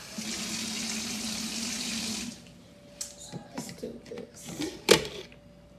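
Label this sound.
water tap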